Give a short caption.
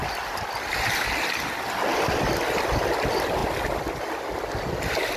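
Wind buffeting the microphone over small sea waves washing and lapping in the shallows.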